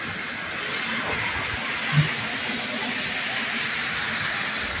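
Heavy rain falling steadily in a tropical-storm downpour, a dense even hiss, with one short low thump about two seconds in.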